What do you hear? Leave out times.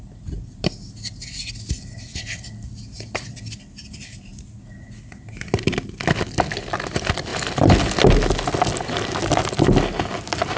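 Reformed gym chalk crunching and crumbling as it is crushed and rubbed between bare palms. It comes in spells of gritty crackle with many small sharp crunches.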